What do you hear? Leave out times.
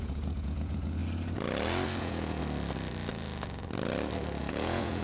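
Harley-Davidson V-twin motorcycle engine idling.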